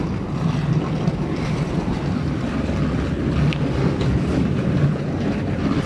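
Steady rumbling noise of wind buffeting a phone microphone as the person holding it walks along a paved path, with faint footsteps.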